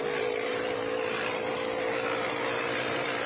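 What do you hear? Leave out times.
Small motorcycle engine accelerating and shifting up through the gears.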